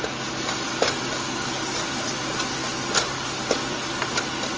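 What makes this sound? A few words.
cooking pot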